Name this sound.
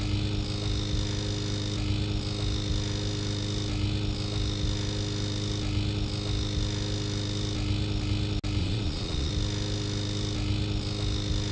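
hum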